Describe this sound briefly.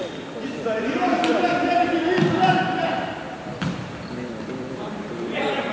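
Futsal game sounds in a large sports hall: players' shouts and calls echoing, with sharp thuds of the ball being kicked and bouncing on the wooden floor.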